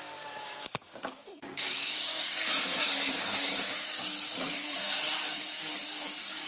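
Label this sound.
angle grinder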